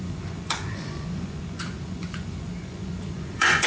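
Makeup items being handled: a few faint taps early on, then a short, loud burst of rustling handling noise near the end, over a faint steady hum.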